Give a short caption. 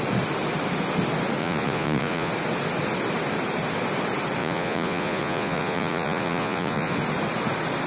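Waterfall cascading over rock ledges into a pool: a steady, even rush of falling water.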